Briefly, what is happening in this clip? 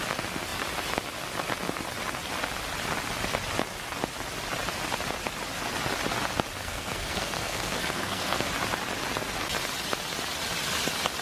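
Small rain-swollen waterfall pouring over a rock ledge and splashing onto the stones below.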